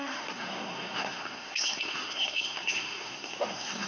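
Animal calls in forest undergrowth: a short pitched call at the start, then a run of brief high-pitched chirps and squeaks, the loudest a little under two seconds in.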